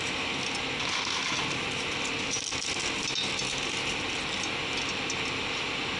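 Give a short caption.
Crisp fried papdi being crushed by hand and dropped onto food in a steel bowl: light crackles and small ticks in a few short clusters, over a faint steady hum.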